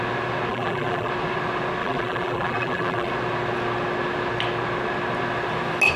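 Steady fan-like hum with a faint constant tone. A light click comes near the end, then a sharper clink as a stemmed glass meets the granite countertop.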